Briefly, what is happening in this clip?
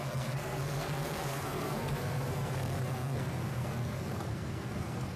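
A pack of hobby stock race cars racing past on a dirt oval, many engines at full throttle blending into one loud, dense roar.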